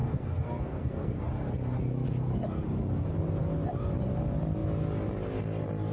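Road traffic on a highway: motorcycle and car engines running as vehicles pass, with a steady engine hum that grows clearer in the second half.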